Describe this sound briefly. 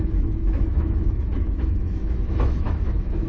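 Enoden electric train running on the rails, heard from inside the carriage: a steady rumble with wheel clicks and knocks.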